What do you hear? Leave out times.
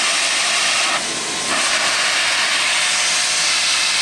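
Pressure washer jet spraying a rusty, greasy truck frame.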